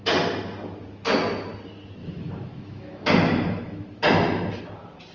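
Heavy blows, about one a second with a short pause midway, each echoing through bare concrete rooms: hammering on a building under construction.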